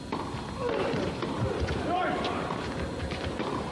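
Tennis rackets striking the ball in a quick doubles exchange: sharp pops about a third of a second in, again at about one second and a second and a half, and once more near the end.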